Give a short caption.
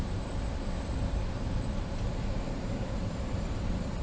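Steady rumble of an Avro RJ100 airliner on final approach with gear and flaps down: engine and airflow noise, with a faint high whine over it.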